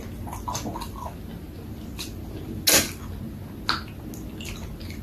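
Close-miked eating mouth sounds: soft lip smacks about half a second in, then one loud sharp click about two and a half seconds in, and a short wet smack about a second later as a finger is licked clean.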